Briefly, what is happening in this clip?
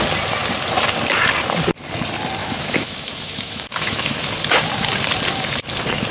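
Food sizzling and bubbling in a black iron wok, with intermittent clicks and scrapes of a spoon stirring. The sound shifts abruptly a few times as separate cooking clips are cut together.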